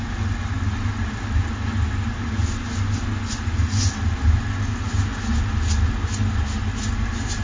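A frying pan of tofu and kangkong in sauce sizzling on a hot cooktop over a steady low hum. Short, sharp crackles begin about two and a half seconds in and come roughly twice a second.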